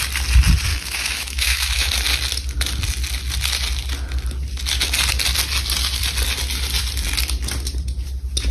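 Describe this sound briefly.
Schnauzer puppies scuffling and tugging at plush toys on a carpet: a rough rustling, scraping noise that comes and goes.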